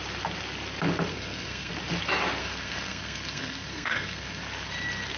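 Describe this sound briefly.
Diced tomato and onion sizzling steadily in oil in a nonstick frying pan, sautéing until soft.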